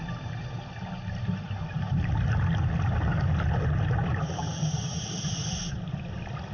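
Underwater rush of river current heard from beneath the surface, a low rumbling noise that swells in the middle. A brief hiss higher up comes in about four and a half seconds in and stops sharply after a second or so.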